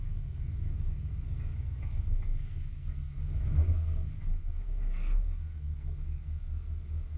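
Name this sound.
vehicle engine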